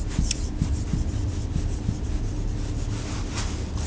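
Marker pen writing on a whiteboard: faint rubbing strokes of the felt tip with a few short high squeaks.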